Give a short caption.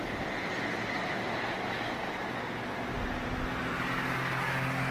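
A vehicle passes close by.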